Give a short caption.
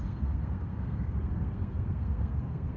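Steady, uneven low rumble of wind buffeting the microphone, with faint outdoor ambience.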